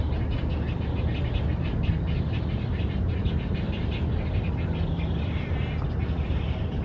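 Yellow-crowned night heron nestlings giving rapid clicking, chattering calls, several a second, which turn into quicker chirps near the end. A steady low rumble runs underneath.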